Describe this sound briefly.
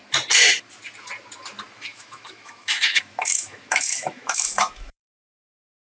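Metal-on-metal clinks and clicks of a socket and wheel parts on a Vespa scooter's wheel hub, as the hub nut is worked with the socket and the wheel rim is fitted onto the hub studs and its nuts put on. The clicks are irregular.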